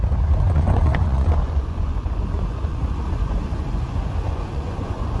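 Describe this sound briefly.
Road and wind noise of a moving car heard from inside the car.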